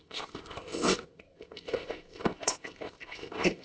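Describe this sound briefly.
Close-miked eating: a quick run of crunchy bites and chewing.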